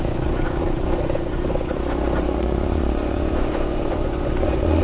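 Aveta RangerMax Explorer 130 moped's 130 cc engine running steadily under way on a rough dirt track.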